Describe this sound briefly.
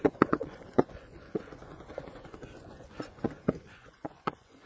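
Kitchen knife chopping garlic cloves on a wooden cutting board.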